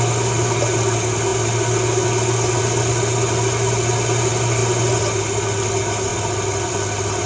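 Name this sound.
forge blower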